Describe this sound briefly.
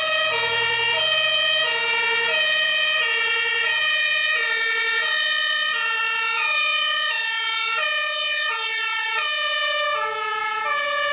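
German fire engines' two-tone sirens (Martinshorn), several sounding at once and out of step, each switching back and forth between a high and a low note, with a truck engine rumbling underneath.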